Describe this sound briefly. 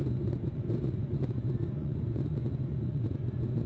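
Steady low rumble with a hiss underneath, unchanging throughout, picked up by an outdoor nest-cam microphone.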